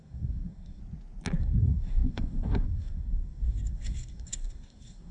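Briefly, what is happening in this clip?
Handling noise from unhooking a just-caught small peacock bass in a plastic kayak: scattered clicks and knocks with a metallic jangling rattle, typical of the stick lure's treble hooks, over low rumbling handling noise.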